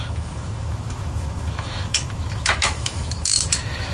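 Hand socket ratchet clicking on a stiff engine-mount nut: a few separate clicks about two seconds in, then a short run of clicks near the end.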